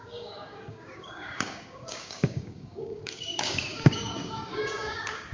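Badminton play in a large hall: several sharp strikes and thuds from rackets hitting shuttlecocks and feet landing on the wooden court. The loudest comes about three and a half seconds in, over background voices.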